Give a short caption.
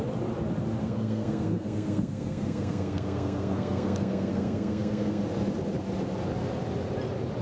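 Single-engine propeller airplane droning overhead, its pitch drifting slightly as it flies, with wind buffeting the microphone.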